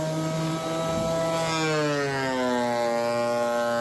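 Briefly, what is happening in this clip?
Benchtop thickness planer running as it planes rough-sawn Douglas fir boards; its motor's whine sags in pitch and recovers several times.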